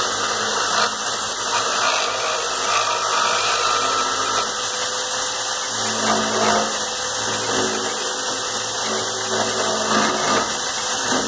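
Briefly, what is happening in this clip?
Electric drill clamped in a vise running steadily, spinning a wooden blank while a hand chisel is held against it to turn it like a lathe, the blade scraping the rotating wood.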